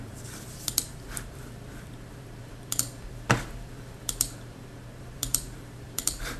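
Scattered clicks from a computer mouse and keyboard, about seven in all, with one louder click and thump a little under three and a half seconds in, over a faint low hum.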